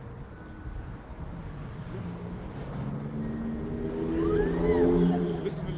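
Outdoor street noise with a motor vehicle passing, its engine hum swelling to a peak about four and a half seconds in and then fading. Near the peak a faint high, wavering cry rises and falls, taken for a scream.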